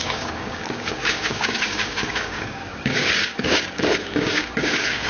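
Soaked rice poured into boiling water in a wok: a rapid crackle and patter of grains hitting the liquid over the boil's bubbling. It grows louder and harsher about two and a half seconds in.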